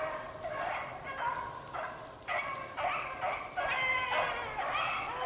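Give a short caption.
A pack of beagles baying, many overlapping, wavering voices, as the hounds run a rabbit's scent trail.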